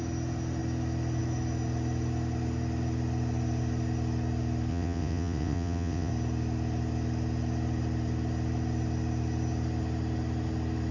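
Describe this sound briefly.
Vans RV light aircraft's piston engine and propeller running steadily in cruise.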